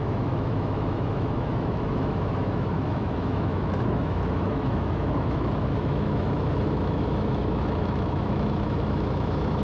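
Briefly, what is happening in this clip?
Semi-truck's diesel engine running steadily, heard from inside the cab while driving on a dirt road, with road rumble and a few faint clicks.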